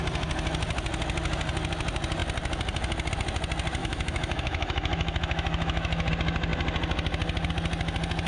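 Eicher 241 tractor's single-cylinder diesel engine chugging in a rapid, even beat as it pulls an eight-tyne cultivator through tilled soil under load.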